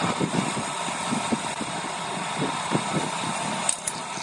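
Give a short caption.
Bench drill press running, its twist bit boring through a steel flat bar.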